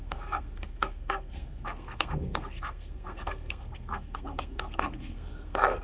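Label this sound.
marker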